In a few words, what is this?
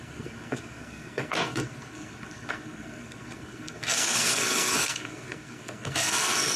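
electric drill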